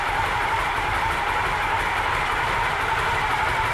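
2006 Victory Touring Cruiser's Freedom V-twin engine idling steadily.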